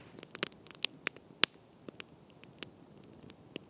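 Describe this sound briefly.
Wood campfire crackling, with sharp, irregular snaps and pops over a steady hiss.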